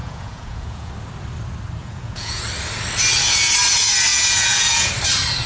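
Power saw spinning up about two seconds in and cutting through engineered wood composite siding for about two seconds, then winding down near the end.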